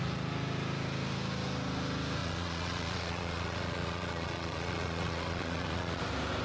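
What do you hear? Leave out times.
Car engine running steadily at low revs on a chassis dyno, an even low drone with little change in pitch.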